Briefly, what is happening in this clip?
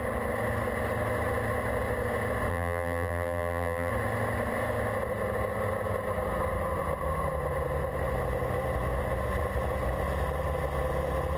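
Quadcopter's electric motors and propellers running steadily close to the microphone, a loud whine over a low rumble.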